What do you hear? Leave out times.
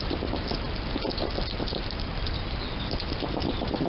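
European hedgehog eating dry food: irregular crunching and clicking chews over a steady hiss.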